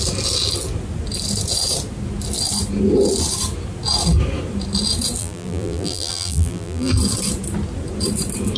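Double-edge safety razor (PAA Symnetry) scraping through lathered stubble in short strokes, about ten faint strokes, each under a second apart.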